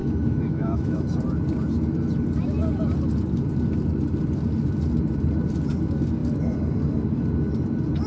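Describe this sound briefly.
Steady low drone of a Boeing 737's idling jet engines and cabin air, heard from inside the passenger cabin while the plane waits on the taxiway. Faint passenger voices come and go over it.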